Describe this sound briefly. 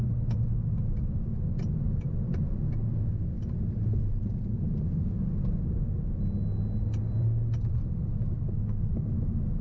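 Volkswagen Golf engine and tyre noise inside the cabin at track speed: a loud, continuous drone whose engine note shifts up and down as the car is driven through the lap.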